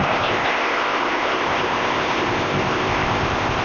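Steady outdoor background hiss, with a faint voice briefly just after the start.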